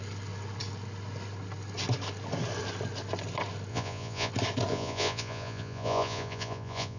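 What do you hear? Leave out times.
Raw marinated chicken wings handled and laid in a steel pan, and leftover marinade with pumpkin seeds scraped out of a plastic tray with a utensil: scattered soft taps, scrapes and wet squelches over a low steady hum.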